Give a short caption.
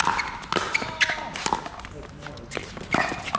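Pickleball paddles striking a hard plastic ball: a string of sharp pops through the rallies.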